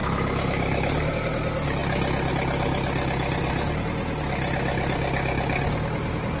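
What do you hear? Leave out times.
Diesel engine of a LiuGong backhoe loader running as the machine works, its note stepping up and down several times as it takes load, with a few sharp knocks.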